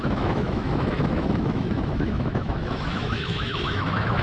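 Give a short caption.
Motorcycle at speed, with a steady rush of wind on the bike-mounted microphone over the engine, and a siren wailing on and off above it.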